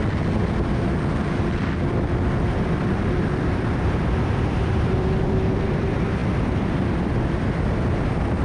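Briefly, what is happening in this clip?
Loud, steady wind noise over the camera microphone at highway speed, with the Kawasaki Ninja ZX-10R's inline-four engine holding a steady note underneath.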